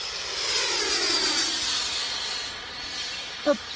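Electric ducted fan of a Freewing 90mm F-16 RC jet whining as it flies past, its pitch sliding down steadily and the sound easing off as it moves away.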